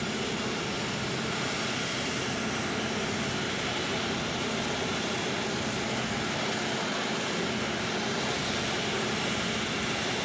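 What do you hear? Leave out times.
Steady engine noise of a taxiing Air France Boeing 777 airliner, mixed with the running engines of the airport fire trucks pumping the water-cannon salute. It grows slightly louder.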